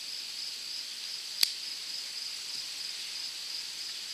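Steady high-pitched chorus of insects, with a faint even pulsing, and a single sharp click about one and a half seconds in.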